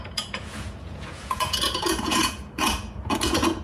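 A glass jar and its lid clinking and clattering as they are handled on the counter: a few short clicks at first, then a run of ringing clinks from about one and a half seconds in.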